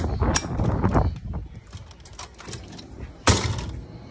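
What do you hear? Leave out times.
Motorhome entry door being worked.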